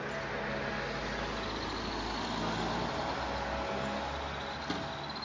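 Steady street traffic noise, with a faint high whine rising slightly in the second half.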